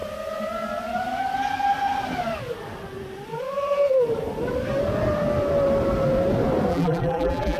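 Motors and propellers of a 5-inch FPV quadcopter whining, heard through its onboard action camera; the pitch rises and falls with the throttle, dipping and quieting about two and a half seconds in before picking back up.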